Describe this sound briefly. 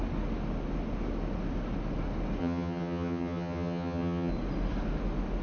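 Freight cars (tank cars and boxcars) rolling past at steady speed: a continuous rumble of steel wheels on rail, with a few brief faint high-pitched squeals.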